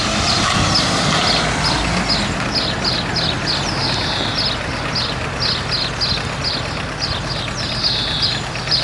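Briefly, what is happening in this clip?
Birds singing, short high chirps repeated in small clusters, over a steady low hum of idling car engines.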